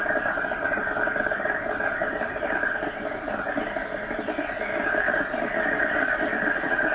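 Gas escaping from a submerged leak fitting as a continuous stream of bubbles, heard underwater as a steady, dense bubbling hiss: the acoustic signature of an underwater gas leak.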